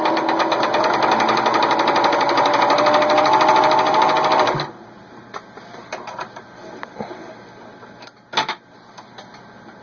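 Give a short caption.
Pfaff 297-1 sewing machine stitching a decorative pattern stitch.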